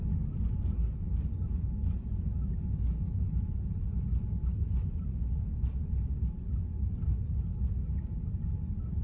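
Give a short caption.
Cabin noise inside a Boeing 787-9 rolling on the ground: a steady, loud low rumble of the engines and the wheels on the pavement, with a faint steady high whine.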